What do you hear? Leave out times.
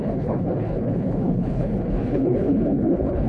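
A tram pulling away from a stop and running along its track.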